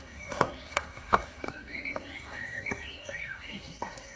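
Three sharp knocks in quick succession about a second in, then a bird chirping in short rising and falling notes.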